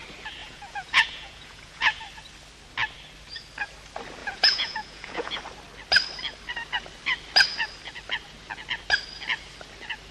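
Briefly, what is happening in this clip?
Eurasian coots calling.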